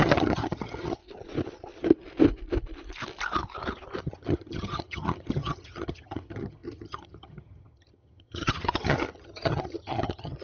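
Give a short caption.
Ice being bitten and chewed: four bouts of loud crunching, each starting with a sharp bite and running on as dense crackling while the ice is chewed, with short quiet gaps between.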